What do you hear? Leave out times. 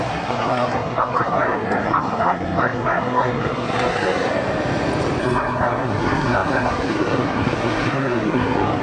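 Suzuki GSX1400's inline-four engine revving up and down over and over, its pitch rising and falling as the bike accelerates out of and slows into tight turns around cones.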